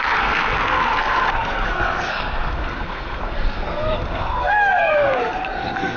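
Football stadium crowd noise with scattered voices calling and shouting, including a few loud falling calls near the end. The background changes abruptly about one and a half seconds in.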